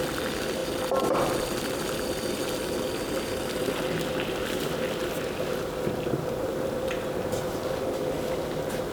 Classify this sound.
Sound effects > Objects / House appliances